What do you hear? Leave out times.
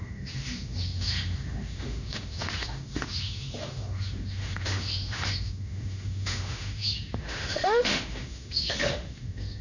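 Small birds chirping over and over, over a low steady hum.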